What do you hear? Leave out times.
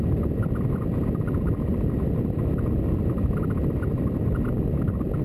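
Motorcycle riding at a steady speed: loud, unbroken wind rush over the microphone with the engine running underneath.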